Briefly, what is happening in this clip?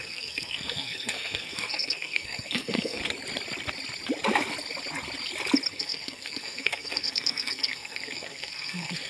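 Muddy shallow water sloshing and trickling as a man wades and gropes for fish by hand, with a few sharper splashes. A high, rapidly pulsed chirping repeats in the background throughout.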